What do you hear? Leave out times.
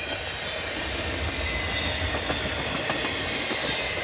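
Double-stack intermodal container train rolling past, with a steady rumble and clatter of wheels on rail and a thin wheel squeal at times.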